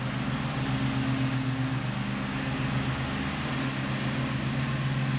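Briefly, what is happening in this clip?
Gravely zero-turn mower's engine running steadily with the blades engaged, cutting thick grass.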